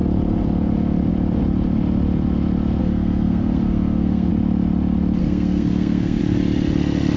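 Motorcycle engine running steadily at an even speed while riding.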